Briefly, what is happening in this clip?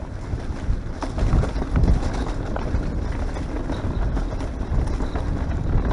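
Mountain bike riding fast over overgrown grassy singletrack: wind buffeting the camera microphone over a steady low rumble of tyres and bike rattle, uneven with the bumps of the trail.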